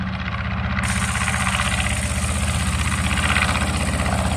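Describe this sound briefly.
Polikarpov Po-2 biplane's five-cylinder M-11 radial engine and propeller running close by with a fast, even firing beat.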